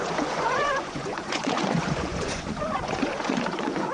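Lakeside night ambience: a steady hiss of wind and water, with a couple of faint distant wavering calls about a second in and again near three seconds in.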